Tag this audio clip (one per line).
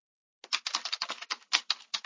write
PC
keyboard
keystroke
typing